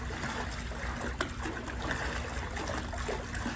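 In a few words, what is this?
water splashing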